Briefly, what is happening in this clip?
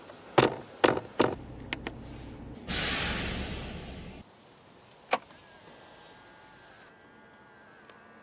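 Sharp clicks and knocks as the folding rear access ladder on a Land Rover Defender 110 is handled.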